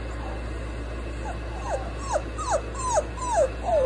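Puppy whining: a run of about seven short whines, each sliding down in pitch, about two or three a second, starting about one and a half seconds in.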